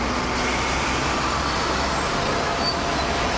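Steady road traffic on a busy city square: engines and tyres of passing cars, a taxi and buses blend into one continuous wash. A low engine rumble drops away about halfway through.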